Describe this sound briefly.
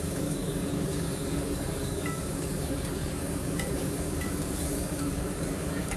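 Slotted metal spatula scraping and stirring onions and egg frying in butter on a large flat iron griddle (tawa), with steady sizzling over a low background hum.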